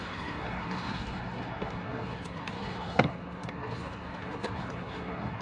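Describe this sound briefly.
Scattered clicks, knocks and handling noise as gloved hands work a plastic electrical connector on an engine's cam cover to get it to clip in, over a steady background noise.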